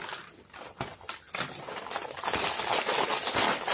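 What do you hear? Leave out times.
Foil snack packets crinkling and being torn open, with potato chips crunching as they are eaten.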